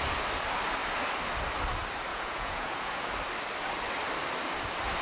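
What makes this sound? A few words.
sea waves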